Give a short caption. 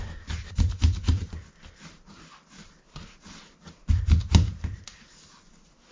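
Hands kneading and shaping a ball of seedy bread dough on a floured worktop.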